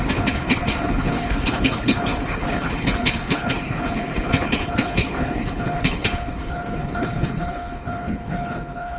Deyang Rd., Jiaoxi Township - Trains traveling through
Traffic Sound, In the railway level crossing, Trains traveling through
Sony PCM D50+ Soundman OKM II
Yilan County, Taiwan, 26 July 2014